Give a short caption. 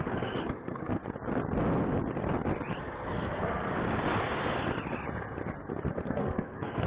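Loud wind rush over the onboard camera microphone of a flying RC plane, swelling and dipping as the plane manoeuvres.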